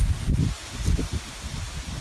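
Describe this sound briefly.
Wind buffeting the microphone.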